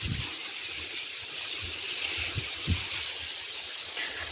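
Steady rushing hiss of wind across the microphone, with a few low buffeting thumps.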